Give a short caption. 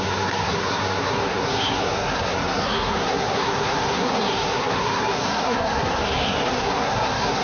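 Many honeybees buzzing steadily over the open frames of a nuc hive, a continuous, even hum.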